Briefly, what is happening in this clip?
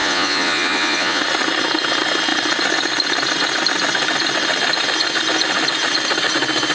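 Electric drill on its low setting boring out a wheel's lug hole with a 1/2-inch bit: a steady motor whine over the grinding of the bit cutting metal.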